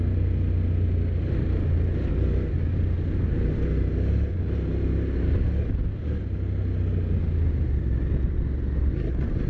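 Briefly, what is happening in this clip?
Honda NC750X's parallel-twin engine running hard under way on a sand and gravel track, its pitch rising a few times as the throttle is opened, over heavy wind noise.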